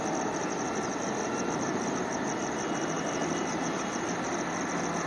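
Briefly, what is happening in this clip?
Crickets chirring in a fast, even pulsing trill, over a faint low rumble from a distant approaching electric local train.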